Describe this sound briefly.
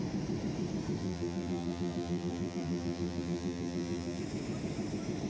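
Diesel locomotive engine idling steadily, a continuous low rapid throb.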